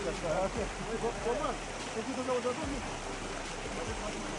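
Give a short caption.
Several men's voices talking and calling to one another as they work together to shift a boulder, over the steady noise of a shallow running stream.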